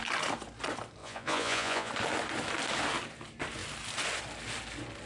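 Yellow mailer envelope being torn open and rummaged through, its packaging crinkling in a run of rustling bursts that die down after about three and a half seconds.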